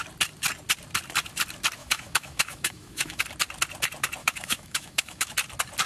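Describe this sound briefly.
Cleaver scraping the scales off a large fish.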